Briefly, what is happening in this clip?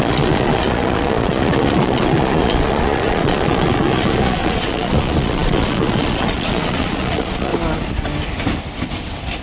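Vintage New York City subway museum train pulling into a station, its wheels clattering over rail joints and switches. It grows louder as the cars pass close.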